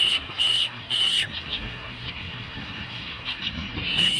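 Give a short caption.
Ospreys calling at the nest.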